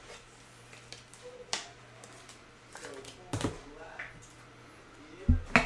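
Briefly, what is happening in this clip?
Trading cards being handled on a table: scattered sharp taps and clicks as cards and packs are set down and squared up.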